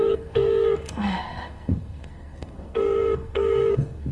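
British telephone ringing tone heard through a mobile phone's speaker: two double rings, each a pair of short beeps, about three seconds apart. It is an outgoing call ringing and not yet answered.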